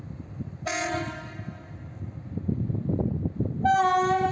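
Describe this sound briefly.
Horn of a track maintenance work train giving two blasts for its departure.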